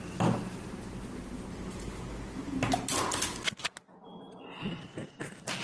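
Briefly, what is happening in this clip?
Handling noise from fitting a Syncc Lav-S8 lavalier microphone.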